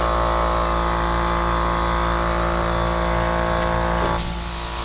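A steady machine whine and hum runs throughout. About three-quarters of the way in, a gravity-feed paint spray gun gives a hiss of air for about a second and a half as it sprays paint.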